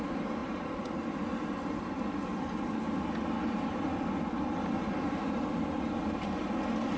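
Winter wind blowing steadily, a low, even rush of noise that grows slightly louder partway through.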